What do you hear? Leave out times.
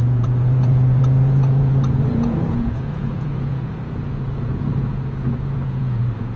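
The 2022 Audi RS 3's turbocharged 2.5-litre inline five-cylinder and sport exhaust, droning as heard from inside the cabin.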